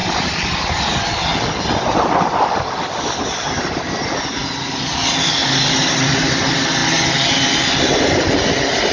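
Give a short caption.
Engines of several racing karts passing on the circuit, revving up and down, swelling as the karts come close and fading as they pull away.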